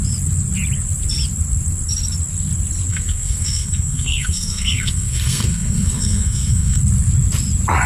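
Riverside outdoor ambience: a steady high drone of insects and a low wind rumble on the microphone, with scattered short bird chirps and downward-gliding calls. A louder falling sweep comes near the end.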